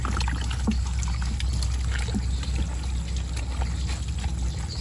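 Gloved hands sloshing through shallow muddy water while groping for fish, with scattered small splashes and trickles.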